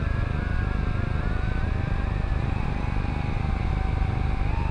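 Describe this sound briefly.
Drone's motors and propellers whining as picked up by the camera riding on it.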